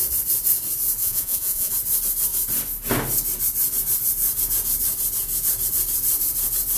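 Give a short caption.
Steel-wool scourer scrubbing the soot-blackened bottom of a metal pot with a homemade cleaning paste, in rapid, steady back-and-forth strokes.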